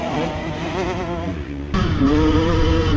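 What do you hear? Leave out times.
Motocross bike engine revving up and down as it rides the dirt track, first heard from trackside.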